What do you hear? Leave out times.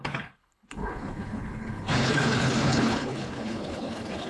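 A clatter of handling.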